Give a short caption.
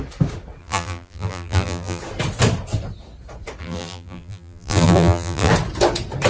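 A large cardboard shipping carton being worked off a washing machine: irregular knocks, thumps and cardboard rustling, with a longer stretch of scraping as the box slides up and off.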